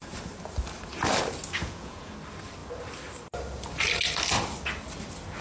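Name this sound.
knocks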